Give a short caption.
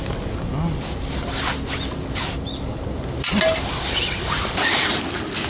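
A cooked oyster being prised open by hand: small clicks and scrapes of shell on shell.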